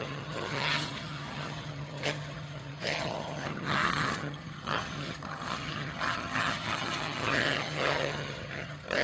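Motocross dirt bike engines running hard, their pitch repeatedly rising and falling as riders open and close the throttle around the track, with louder swells as bikes come past.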